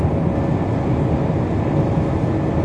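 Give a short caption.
Steady cabin roar of an Airbus A320's IAE V2500 turbofan engines during the climb after takeoff, heard from a window seat beside the wing, with a few steady whining tones over the rushing noise.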